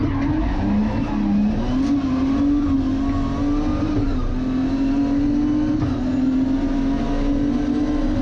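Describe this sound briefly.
BMW E30 rally car's engine heard from inside the cabin, held at high revs under full throttle.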